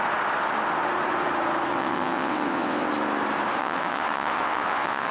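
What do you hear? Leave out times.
Dense multi-lane freeway traffic passing without a break: a steady wash of tyre and engine noise.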